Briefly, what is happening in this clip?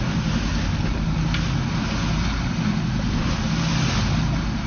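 Outboard motors running steadily while the boat trolls, a low drone under the hiss of the wake and wind buffeting the microphone.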